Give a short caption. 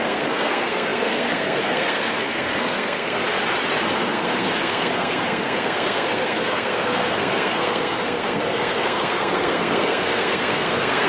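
Freight train of pressurised gas tank wagons rolling past at speed: a steady, loud rush of steel wheels on rail.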